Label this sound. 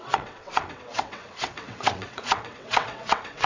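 knife chopping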